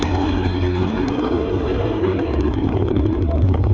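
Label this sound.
engine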